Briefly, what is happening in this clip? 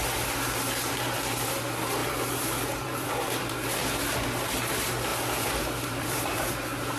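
Fabric of an inflatable costume rustling and rubbing as it is pulled on and fills with air.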